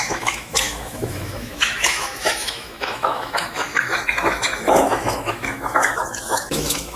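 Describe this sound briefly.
Close-up eating sounds of mutton biryani eaten by hand: chewing and lip smacking, with many short, irregular clicks.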